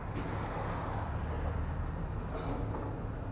berlin: kiehlufer - A100 - bauabschnitt 16 / federal motorway 100 - construction section 16: treatment company to manage secondary raw materials
excavator with clamshell attachment sorting scrap
the motorway will pass the east side of this territory
the federal motorway 100 connects now the districts berlin mitte, charlottenburg-wilmersdorf, tempelhof-schöneberg and neukölln. the new section 16 shall link interchange neukölln with treptow and later with friedrichshain (section 17). the widening began in 2013 (originally planned for 2011) and shall be finished in 2017.
sonic exploration of areas affected by the planned federal motorway a100, berlin.
february 2014
Berlin, Germany, 18 February 2014, ~14:00